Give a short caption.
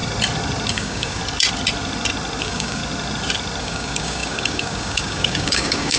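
Scattered small clicks and taps at irregular intervals, a few of them sharper, as the baseplate and wheels of a diecast model car are handled and pressed into its body.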